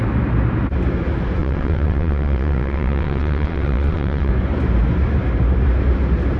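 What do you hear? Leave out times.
Scania lorry cruising at steady motorway speed: a steady low engine drone with tyre and road rumble.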